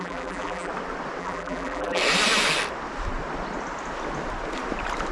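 Steady rush of river water and wind, with a louder hissing rush lasting under a second about one and a half seconds in.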